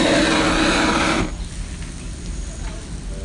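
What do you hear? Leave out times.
Handheld kitchen blowtorch burning with a steady hiss while it caramelizes sugar sprinkled on rice coconut pancakes.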